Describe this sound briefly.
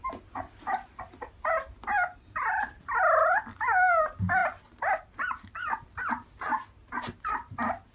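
Three-week-old Boxer puppies crying: many short, high, wavering calls in quick succession from several pups at once.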